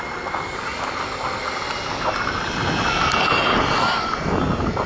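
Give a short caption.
Radio-controlled model jet flying overhead, a thin whine that bends up and down in pitch as it passes.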